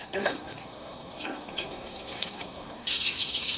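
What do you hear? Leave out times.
Cooking sounds.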